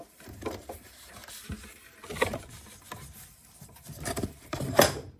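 Pages of a large paperback picture book rustling and crackling as a hand lifts and flexes them, with two louder crackles, one about two and a half seconds in and one near the end.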